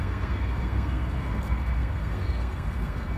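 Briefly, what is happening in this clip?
Small birds chirping in short spells a few times over a steady low outdoor rumble.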